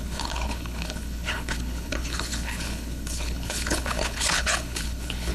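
Pages of a hardcover picture book being handled and turned: scattered soft paper rustles and crinkles, over a steady low hum.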